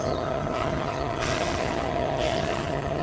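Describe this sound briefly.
Two CC 205 diesel-electric locomotives in double traction running as they haul a long coal train slowly along the track, a steady rumble with a held humming tone and a few short high hissy rushes from the wheels and rails.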